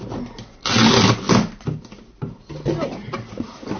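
A cardboard shipping box being opened and handled. About a second in there is a loud half-second tearing noise that ends in a sharp crack, followed by lighter rustles and knocks of cardboard.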